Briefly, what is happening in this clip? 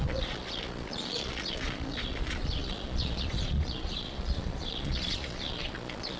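A cat crunching and chewing dry kibble close by, in a steady run of quick crunches, with birds chirping in the background.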